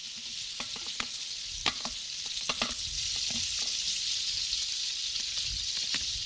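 Cubes of seasoned pork fat frying for cracklings in a shallow layer of hot vegetable oil in a large pot: a steady sizzling hiss with scattered sharp clicks.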